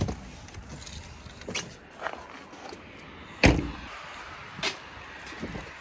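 Pickup truck door being opened and handled, then shut with a heavy thump about three and a half seconds in, followed by a few lighter knocks of footsteps.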